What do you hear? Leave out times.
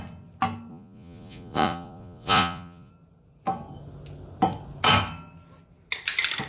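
Hammer blows on the original rear wheel hub of a 1993 Honda Accord wagon, struck to drive out a hub that might be seized: about ten sharp metal-on-metal strikes at irregular intervals, each with a short ring.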